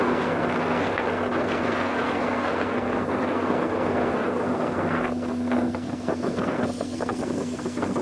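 Wind buffeting the microphone over the rush and splash of rough seawater along a sailing yacht's hull. After about halfway the steady rush gives way to irregular splashes.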